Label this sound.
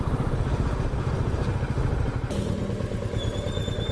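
motorcycle engine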